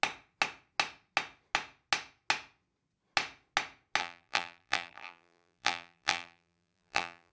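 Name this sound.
hammer on anvil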